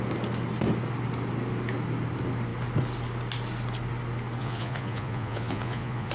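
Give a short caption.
Small handling noises: masking tape being peeled and worked in the hands, giving scattered crackles, rustles and small clicks.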